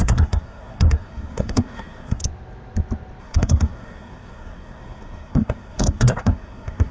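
Typing on a computer keyboard: irregular runs of keystroke clicks, with a pause of about a second and a half midway.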